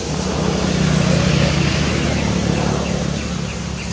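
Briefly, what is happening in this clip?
A motor vehicle passing.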